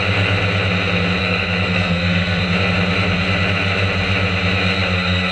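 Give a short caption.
Quadcopter drone's motors and propellers running steadily, heard from the camera mounted on the drone itself: a loud buzz that holds one pitch throughout.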